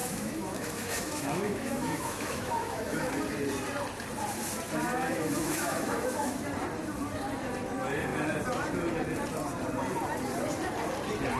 Rue de Lille
World listening day
Pedestrian street+restaurant at Lunch time